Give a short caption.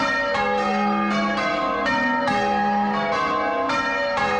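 A ring of six church bells, tenor 9 cwt in A♭, being change-rung full circle, heard close up from inside the bell chamber: an even, unbroken run of loud bell strikes with the deep tenor sounding in its regular place in each change.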